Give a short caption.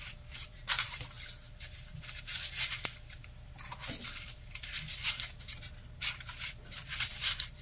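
Folded paper origami units rustling and scraping against one another as they are handled and slotted into a 3D origami swan body, in short, irregular, crisp rasps.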